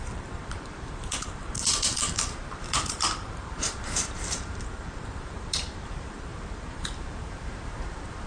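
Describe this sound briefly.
Snow crab legs being cracked and snapped apart by hand and eaten close to the microphone.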